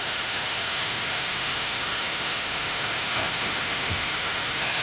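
Green beans sizzling steadily in hot bacon fat in a skillet as sweet Thai chili sauce is poured over them. There are a couple of faint knocks a little past the middle, and the sizzle swells louder near the end.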